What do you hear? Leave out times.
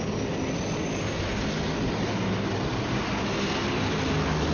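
Turboprop aircraft engines.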